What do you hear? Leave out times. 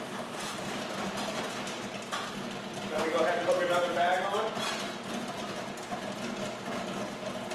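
Indistinct talking among several people over a steady machine hum, with popcorn being scooped and poured into large plastic bags.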